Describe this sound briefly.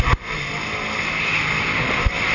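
Jet ski engine running under way, its pitch rising and falling several times as the throttle is opened and eased, over a steady rush of water spray and wind.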